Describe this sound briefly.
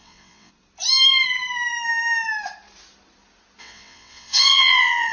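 A domestic cat meowing loudly and insistently.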